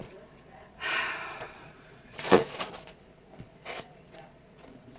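A small plastic shampoo bottle's cap being worked open by hand: one sharp click about two and a half seconds in and a fainter one near four seconds, after a breathy rush of air about a second in.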